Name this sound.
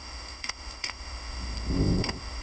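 computer mouse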